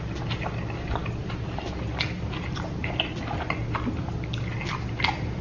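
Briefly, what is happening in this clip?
A person biting and chewing tacos, with many small irregular crunches and mouth sounds.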